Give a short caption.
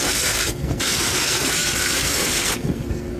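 Sandblast cabinet gun spraying abrasive against rusty steel mower reel parts, stripping the old rust and paint to bare metal.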